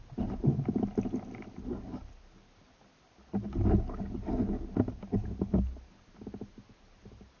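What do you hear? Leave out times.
Muffled underwater rumbling and short knocks from a spearfisher's movement and speargun handling as he pulls in a speared sea bass, heard through an underwater action camera. The noise comes in three bouts.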